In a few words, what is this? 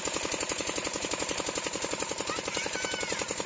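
diesel engine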